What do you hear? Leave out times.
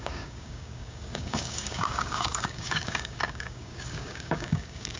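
Hands squeezing and handling a spiky rubber squishy toy.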